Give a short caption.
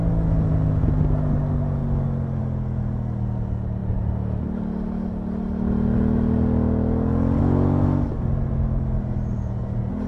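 Aprilia Tuono 660's parallel-twin engine under way.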